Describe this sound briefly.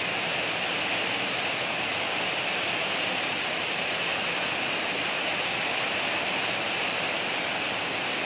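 Heavy rain falling steadily, an even, unbroken hiss of downpour.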